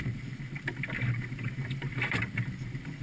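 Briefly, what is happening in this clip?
Steady low rumble of a small boat on the water, with a few sharp knocks.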